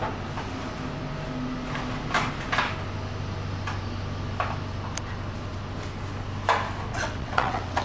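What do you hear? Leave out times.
A cardboard box and its paperboard insert being opened and handled on a wooden table: scattered clicks, taps and rustles in small bunches, over a steady low hum.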